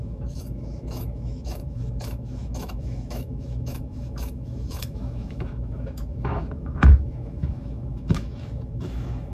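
Scissors snipping through folded layers of fabric, about two cuts a second. About six and a half seconds in there is a single sharp knock, the loudest sound, then a smaller one and the rustle of fabric being handled.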